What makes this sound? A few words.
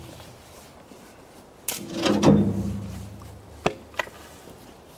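skip wagon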